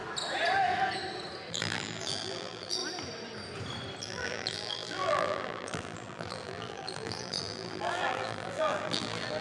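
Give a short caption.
A basketball dribbled on a hardwood gym floor, thudding repeatedly, with indistinct voices calling out, all echoing in a large hall.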